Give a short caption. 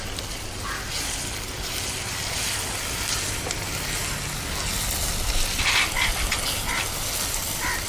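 Chopped onion and a crushed green chilli, garlic and ginger paste sizzling in hot oil in an iron kadhai while a spatula stirs and scrapes against the pan.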